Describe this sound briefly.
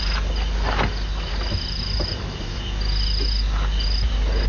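Crickets chirping in short repeated high-pitched bursts over a steady low rumble, with scattered faint clicks.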